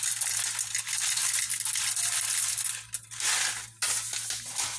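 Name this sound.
coffee beans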